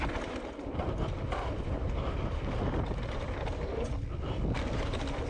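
Wind rushing over a helmet camera's microphone as a mountain bike rolls fast down dry dirt singletrack, with tyres crunching and the bike rattling and knocking over bumps.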